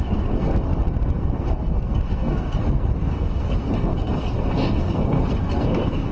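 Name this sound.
bicycle riding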